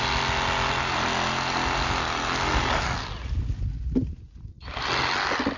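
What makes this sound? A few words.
reciprocating saw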